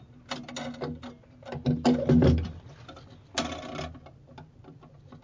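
Fire extinguisher being set back into its bracket on the bus: metal clicks, knocks and rattles, loudest about two seconds in, then a sharp click of the clamp about three and a half seconds in.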